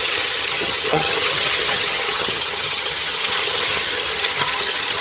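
Sliced red potatoes sizzling in hot olive oil in a Ninja Foodi PossibleCooker pot on sauté mode, stirred and scraped with a wooden spoon. A sharp knock near the end.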